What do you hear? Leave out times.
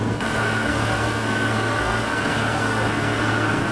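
Motorboat engine running at a steady low hum.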